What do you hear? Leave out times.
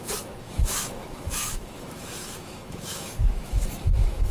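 FURminator deshedding brush drawn through a cat's fur in about seven short, hissing strokes.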